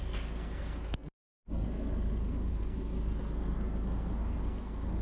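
Bus engine and road noise heard from inside the moving bus's cabin, a steady deep rumble that cuts out briefly about a second in.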